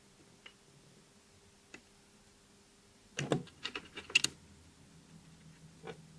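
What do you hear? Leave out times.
Metal hand tools (pliers and tweezers) clicking and tapping against turret lugs, component leads and the board while resistors are fitted onto a tube amp turret board: irregular clusters of sharp clicks separated by short pauses.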